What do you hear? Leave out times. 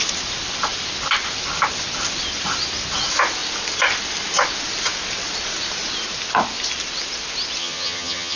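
Irregular light clicks and taps of food being prepared by hand, over a faint outdoor hiss.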